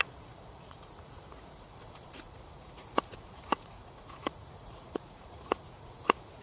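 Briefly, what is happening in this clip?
Knife whittling green sticks into skewers on a wooden log stump.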